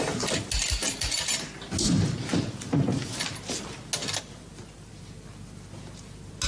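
A man speaking German, then a pencil writing on a small notepad, with a few sharp clicks near the end.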